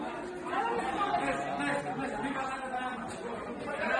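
Indistinct chatter of several voices talking at once, in a large echoing room.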